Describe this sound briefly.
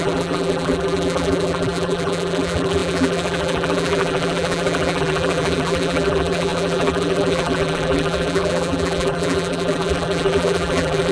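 Light helicopter's engine and rotor running steadily on the ground, heard from inside the cabin as an even, unchanging drone with a steady hum.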